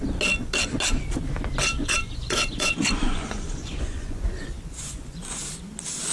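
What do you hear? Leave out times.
A hardwood pointing stick and a steel pointing trowel scraping over fresh lime mortar joints and brick faces, in quick series of short rasping strokes.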